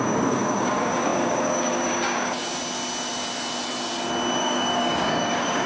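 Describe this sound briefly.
Loud, steady hiss and hum of forge-shop machinery around a CNC hydraulic die-forging hammer at work, broken by a few sharp knocks as the hammer strikes hot workpieces in the die.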